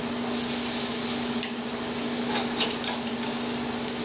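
Marinated chicken sizzling on a char-grill, a steady hiss over a low steady hum, with a few sharp metal clicks of tongs against the grill grate as pieces are turned, several of them in the second half.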